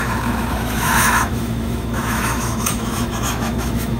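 Felt-tip marker drawing on corrugated cardboard: a few short scratchy strokes, with one sharp tick about three seconds in.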